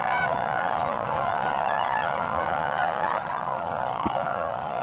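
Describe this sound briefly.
A dense chorus of many sandhill cranes calling at once as flocks pass overhead.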